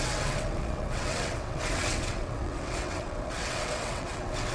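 Old tram running along its track, heard on board: a steady low rumble from the wheels and motors, with a rubbing, scraping noise of steel wheels on the rails that rises and falls.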